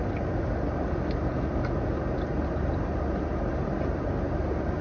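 Steady low rumble and hiss inside a car cabin, with a few faint short clicks scattered through it.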